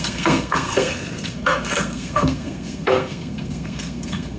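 Kitchen knife chopping cooked bacon on a wooden cutting board: about eight sharp, irregular knocks of the blade against the board over the first three seconds.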